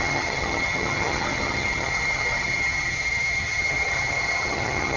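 Electric Assault 700 RC helicopter hovering: a steady rotor hum with a constant high whine from the motor.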